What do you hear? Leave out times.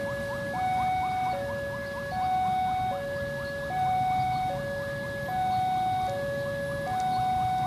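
Railway level-crossing warning alarm sounding a steady hi-lo signal.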